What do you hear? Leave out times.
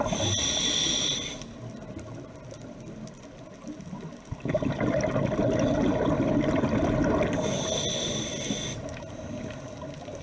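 A scuba diver breathing through a regulator underwater, about five breaths.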